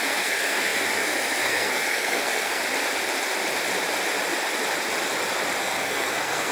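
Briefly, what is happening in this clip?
River rapids: water rushing steadily over rocks.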